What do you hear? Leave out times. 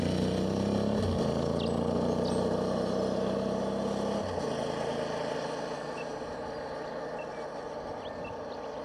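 Adventure motorcycle pulling away and shifting up through the gears.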